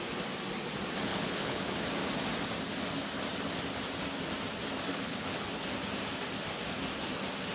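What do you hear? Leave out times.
Narrow waterfall pouring down a rock gorge.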